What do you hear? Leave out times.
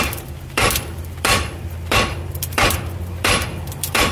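Hand hammer striking hot steel on a steel anvil.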